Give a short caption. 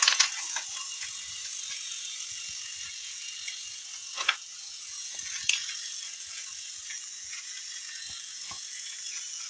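Battery-powered Tomy Tomyville toy train running on plastic track: a steady high whir of its small motor and plastic gears.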